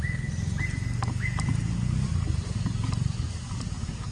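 A high whistled call repeated four times about every half second in the first couple of seconds, each note sliding up quickly and then holding steady, over a steady low rumble, with a few faint clicks.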